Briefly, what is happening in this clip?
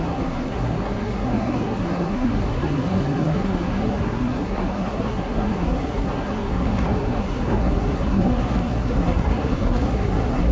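Steady engine and road noise of a car, heard from inside its cabin.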